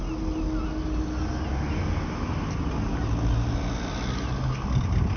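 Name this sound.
barrier motor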